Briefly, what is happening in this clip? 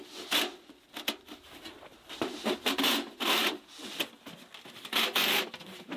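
Long metal stovepipe being handled and shifted against the tent's fabric, with irregular scraping and rustling in uneven bursts.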